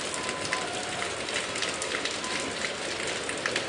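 Steady rain falling: a dense even hiss with many scattered sharp drop ticks.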